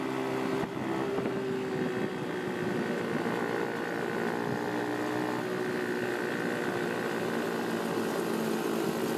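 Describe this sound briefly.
Small mini ATV engine running close by.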